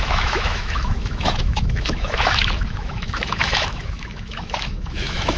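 Wind rumbling on the microphone over water splashing and slapping against a kayak at sea, with a few short irregular splashes.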